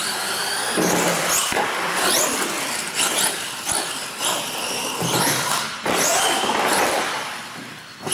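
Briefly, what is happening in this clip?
Electric R/C monster truck's motor whining up and down with the throttle as it is driven hard, with several sharp thumps and clatters as it lands and hits the ramps and floor.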